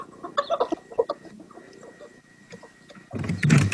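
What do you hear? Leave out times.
Bantam chickens clucking softly while pecking at black soldier fly larvae, a noise their keeper takes for extreme happiness.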